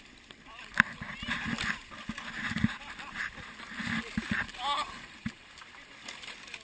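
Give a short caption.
Indistinct voices of the rowers in short bursts over the splashing of water and oar strokes on choppy water.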